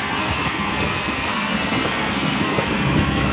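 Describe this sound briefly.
Rice combine harvester's engine running steadily as it cuts through the paddy, with wind buffeting the microphone.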